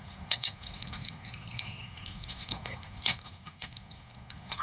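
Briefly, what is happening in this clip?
Scissors snipping through the fins and gills of a raw tilapia: crunchy cutting with scattered sharp clicks of the blades.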